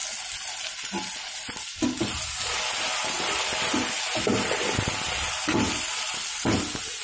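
Sliced onions frying in oil in a pot, a steady sizzle, as spices are stirred through them with a spoon that knocks and scrapes against the pot several times.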